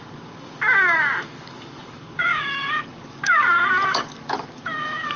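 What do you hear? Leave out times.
A puppy whining.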